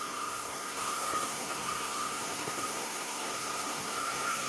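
Electric hand mixer running steadily, its beaters whipping eggs and powdered sugar for sponge cake batter. The motor gives a steady whine that climbs a little in pitch about four seconds in as the speed is raised.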